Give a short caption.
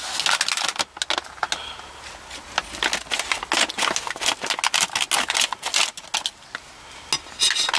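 Clear plastic packaging bag crinkling in irregular bursts of sharp crackles as the bagged fuel line adapter is handled.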